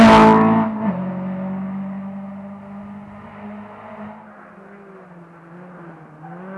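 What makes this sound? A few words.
rally car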